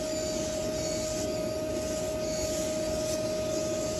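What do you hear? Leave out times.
A steady machine drone with one constant whine, like a running motor, under a light rustling of a plastic garbage bag being handled.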